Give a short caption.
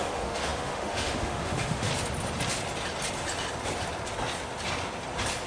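Track-repair train's flatcars and crew coaches rolling past.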